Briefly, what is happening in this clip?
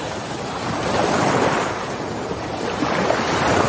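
Ocean surf.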